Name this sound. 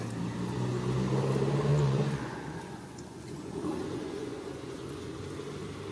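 vehicle engine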